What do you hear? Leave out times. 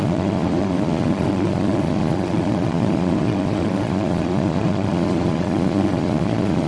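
Semi-truck's diesel engine droning steadily under road noise, heard from inside the cab at highway speed.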